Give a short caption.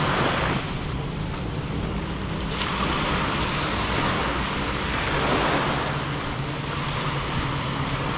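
Surf washing onto a sand beach and wind on the microphone, over a steady low engine hum.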